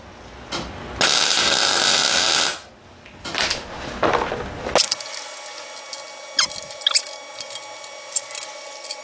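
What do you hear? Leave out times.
Electric arc welding of a steel bracket onto the mini bike's brake caliper mount.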